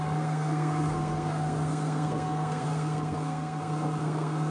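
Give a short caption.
Motorboat engine running steadily at speed, a constant droning hum, with wind buffeting the microphone and water rushing past the hull.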